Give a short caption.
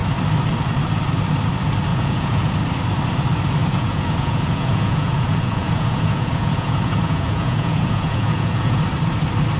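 Gas furnace running with burners firing and blower on: a steady low rumble with a faint steady hum over it. Its gas pressure is set too high, which the technician thinks may be causing the noise.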